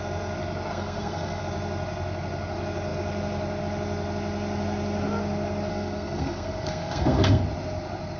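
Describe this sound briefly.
Tata Hitachi excavator's diesel engine running steadily under load while it pushes an overturned Ashok Leyland tipper lorry upright.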